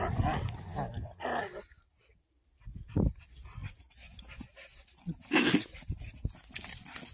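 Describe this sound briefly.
Dogs tussling over a muddy snowball: dog play noises mixed with snow crunching and scuffing under paws and jaws.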